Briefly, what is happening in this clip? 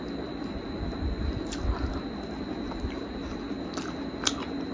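Close-miked chewing of a mouthful of rice and curry eaten by hand.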